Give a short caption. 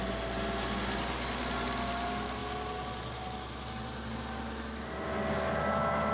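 Fortschritt ZT 303 tractor's four-cylinder diesel engine working under load while pulling a five-furrow plough, growing steadily louder as the tractor comes closer.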